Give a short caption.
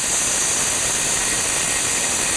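Circular saw running and cutting through a particleboard panel, a steady saw noise.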